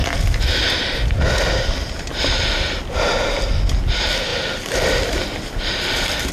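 A person breathing hard and fast in a steady rhythm, about one breath in or out every second, over a low rumble of wind and movement on the camera microphone.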